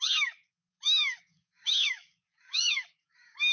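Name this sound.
kitten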